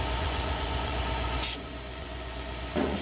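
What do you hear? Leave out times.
Air-operated side dump ballast car unloading: a loud hiss and the rush of crushed-rock ballast pouring off the tipped body.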